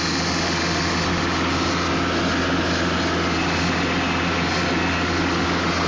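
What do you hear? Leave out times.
John Deere 4500 compact tractor's diesel engine running steadily while cutting grass, a constant drone with a low hum under a broad rushing noise.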